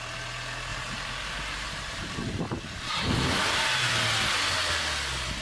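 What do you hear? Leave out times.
Audi A4 B6's 2.0 ALT four-cylinder petrol engine running at idle.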